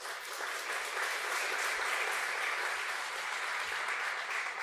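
Audience applauding, a steady round of clapping that starts abruptly.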